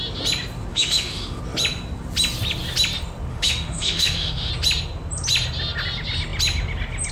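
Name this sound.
songbirds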